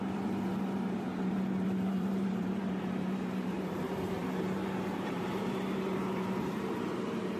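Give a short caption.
Underground coal-cutting machine running, a loud, steady drone held at one low pitch with a faint higher tone above it.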